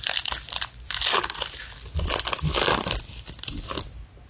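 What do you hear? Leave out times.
Wrapper of a baseball card pack being torn open and crinkled.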